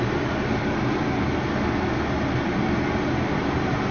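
Steady low mechanical hum and rumble with no distinct events.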